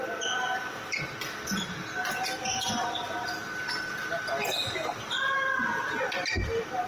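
Badminton rackets striking shuttlecocks in scattered sharp clicks, with background voices and one heavy thump about two-thirds of the way through.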